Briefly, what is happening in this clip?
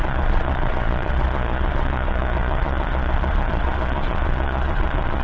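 David Brown 996's 3.6-litre four-cylinder diesel engine idling steadily, loud and close up.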